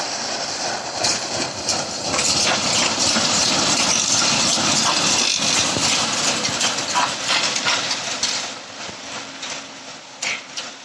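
ChME3 shunting diesel locomotive passing close by: its six-cylinder diesel engine running and its wheels rolling over the rails, with scattered sharp knocks as the wheels cross rail joints. The sound grows to its loudest around four and a half seconds in as the locomotive goes past, then fades as it moves away.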